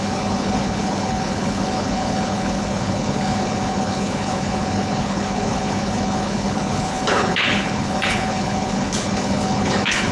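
A snooker shot: about six and a half seconds in, the cue strikes the cue ball and balls clack together sharply, followed by another click about half a second later and a third near the end. A steady background hum runs under it.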